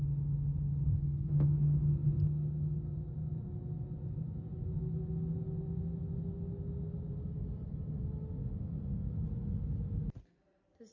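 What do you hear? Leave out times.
Jet airliner heard from inside the cabin on the runway: a loud, steady low rumble.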